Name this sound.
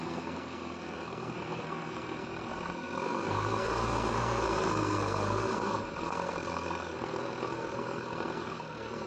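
backhoe loader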